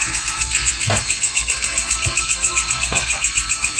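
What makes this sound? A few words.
insects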